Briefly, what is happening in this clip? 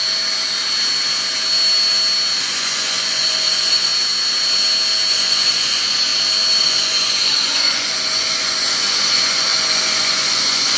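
A CNC milling machine's spindle runs at speed with a steady high-pitched whine as a fine engraving bit cuts lettering and symbols into a wooden instrument panel.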